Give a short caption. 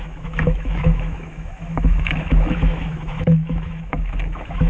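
Water sloshing and slapping against a plastic sit-on-top kayak's hull, with irregular knocks and splashes over a steady low rumble, picked up by a camera mounted on the hull.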